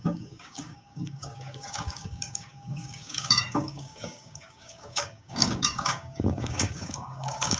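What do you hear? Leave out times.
Hands squishing and kneading glitter slime in a glass bowl: soft, irregular wet squelches and sticky clicks.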